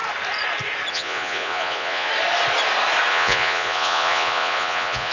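Basketball dribbled on a hardwood court, a few separate bounces, over the steady noise of an arena crowd.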